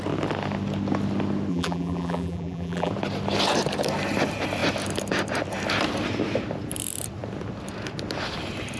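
Daiwa spinning reel being cranked and the rod handled while jigging: scattered clicks and scrapes over a low steady hum, with a sharp tick about two seconds in and a busier stretch a few seconds later.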